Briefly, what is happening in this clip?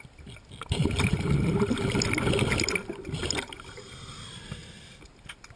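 A diver's breathing heard underwater through the mask's microphone.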